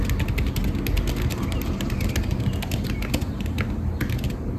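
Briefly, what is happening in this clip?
Typing on a laptop keyboard fitted with a silicone key cover: a quick, irregular run of key clicks.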